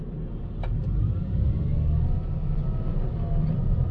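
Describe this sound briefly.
Volvo L60H wheel loader's diesel engine working under load as the V-plow rams through snow drifts.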